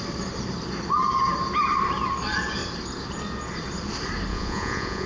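Birds calling over a steady outdoor hiss: a held whistled note about a second in, followed by a few short chirps.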